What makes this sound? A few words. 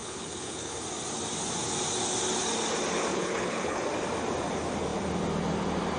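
diesel train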